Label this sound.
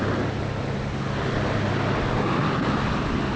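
ocean waves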